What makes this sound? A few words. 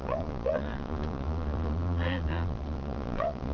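dog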